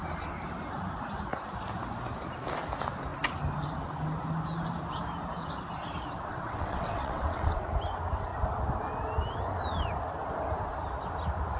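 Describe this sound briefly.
Outdoor ambience: birds chirping now and then over a steady background hiss.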